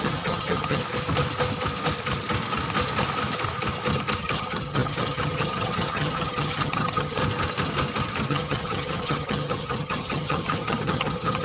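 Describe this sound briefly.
Kubota ZT140 horizontal single-cylinder diesel engine on a two-wheel walking tractor running steadily under way, with a fast even knocking beat.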